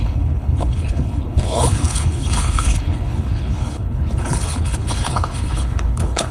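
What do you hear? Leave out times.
Cordless electric ratchet running in several short bursts to back out fasteners, after a stretch of quieter clicking and scraping of hand work. A steady low hum runs underneath.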